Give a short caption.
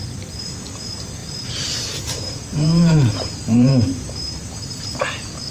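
Crickets chirping in a steady high trill.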